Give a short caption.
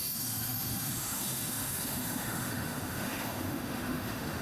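Double-stack container train rolling past: a steady rumble of well-car wheels on the rails.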